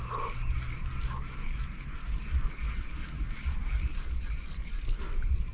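Steady high-pitched insect chorus from the shoreline, with an irregular low rumble beneath it.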